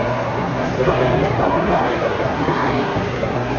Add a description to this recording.
Fruits and vegetables wholesale market, Removal packing, Sony Hi-MD MZ-RH1 +Sony ECM-MS907